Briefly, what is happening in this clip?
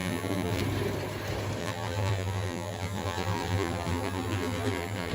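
Hornby OO gauge Flying Scotsman model locomotive running on the track.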